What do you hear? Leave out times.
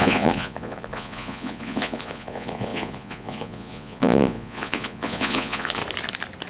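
Unboxing handling noise: clear plastic packaging bags crinkling and a small cardboard box being opened, with scattered light taps and clicks.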